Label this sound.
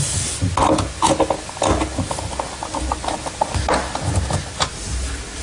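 screwdriver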